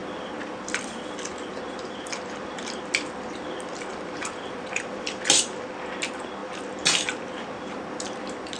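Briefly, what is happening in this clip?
Two people eating noodles with forks from stainless steel plates: irregular clinks and scrapes of the forks on the plates, with wet chewing sounds, over a faint steady hum.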